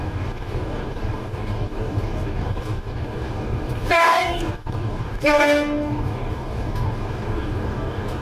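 Diesel locomotive's two-tone horn sounded twice about three and a half to five and a half seconds in: a short higher note, then a short lower one. Under it runs the steady rumble of the train running on the rails.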